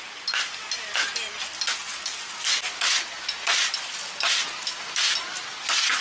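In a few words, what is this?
utensils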